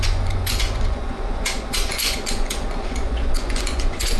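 Irregular metallic clicks and clinks of a socket and extension being worked on a spark plug of a Holden 308 V8, over a steady low hum.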